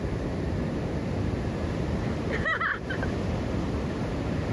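Ocean surf breaking steadily on a sand beach. About two and a half seconds in, a brief high-pitched call, under half a second long, stands out as the loudest sound.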